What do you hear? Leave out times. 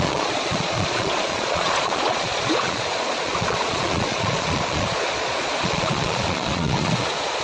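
Muddy floodwater flowing past fence posts, a steady rushing of water.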